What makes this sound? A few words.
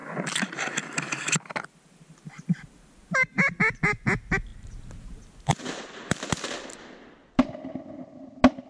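duck, shotgun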